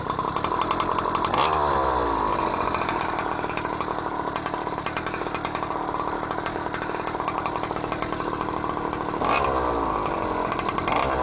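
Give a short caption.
Newly ported 47 mm iron-sleeve two-stroke motorized-bicycle engine with a jog-pipe expansion-chamber exhaust.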